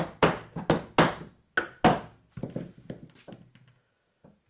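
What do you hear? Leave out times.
A mallet drives a chisel into timber to chop a joint.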